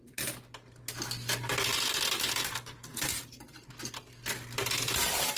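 Quarters clinking and clattering onto the coin-covered playfield of a coin pusher machine, in two runs of rapid clicks, over a steady low hum.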